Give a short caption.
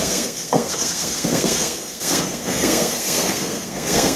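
Rustling of loose polystyrene packing peanuts and packing foam being rummaged through in a cardboard box.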